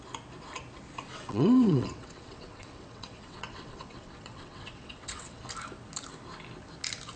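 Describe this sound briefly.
A man chewing soggy French fries close to the microphone, with small wet mouth clicks.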